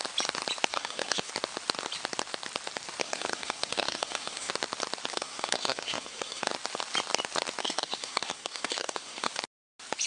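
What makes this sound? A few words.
rain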